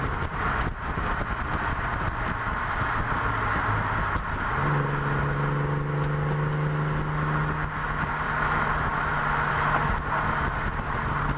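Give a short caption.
Audi TT 3.2 V6 engine and exhaust pulling while driving, with steady road and wind noise.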